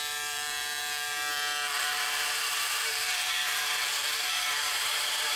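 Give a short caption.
Braun Series 6 electric foil shaver running with a steady buzz.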